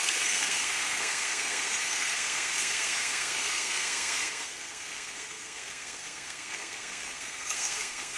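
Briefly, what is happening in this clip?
Wind blowing through garden trees and shrubs.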